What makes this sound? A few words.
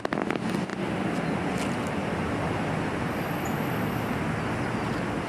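machinery hum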